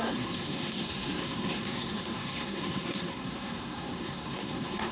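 Carrot matchsticks and aromatics sizzling in hot oil in a frying pan, stirred with a wooden spatula that taps against the pan a few times, the loudest tap near the end.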